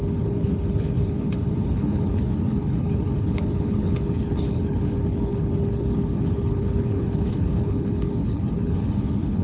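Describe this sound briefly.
Cabin noise of an Airbus A320-232 on approach with flaps extended, heard from a window seat over the wing: a steady rumble of airflow with the hum of its IAE V2500 engines.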